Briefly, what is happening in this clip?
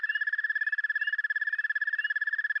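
Loud chorus of frogs calling from a small mud hole.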